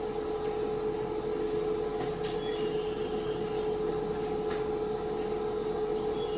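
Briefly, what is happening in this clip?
Cabin sound of a JR KiHa 40 series (2000 subseries) diesel railcar: a steady, even drone of unchanging pitch, with a few faint clicks.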